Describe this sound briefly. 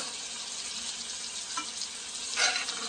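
Sauce simmering with a soft steady sizzle in a nonstick frying pan as a spoon scoops it up and pours it over fried kingfish steaks.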